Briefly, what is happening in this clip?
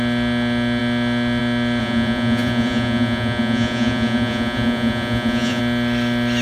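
Steady electrical hum made of a stack of even tones, unchanging throughout and covering the outdoor sound; the uploader blames the bad audio on a broken generator. A few faint short sounds gliding in pitch come through now and then.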